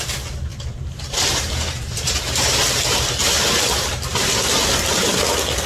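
Packing wrap rustling and crinkling as it is handled, quiet at first, then louder and uneven from about a second in.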